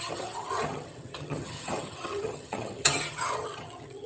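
Metal spatula stirring a watery potato curry in a metal kadhai, scraping along the pan, with a sharp clank against the pan at the start and a louder one about three seconds in.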